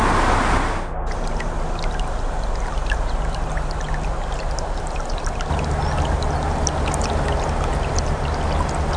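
Narrowboat diesel engine running at low revs with a steady low hum, over water trickling and pouring. The engine hum grows louder about five and a half seconds in.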